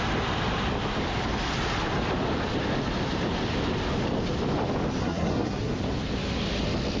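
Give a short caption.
Wind rushing over the microphone of a moving bicycle, mixed with the steady engine noise of motorcycles and cars in the traffic alongside.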